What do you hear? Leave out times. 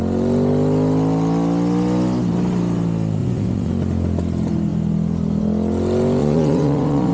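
Aprilia RS660's parallel-twin engine through a Mivv Delta Race exhaust, under way on the road.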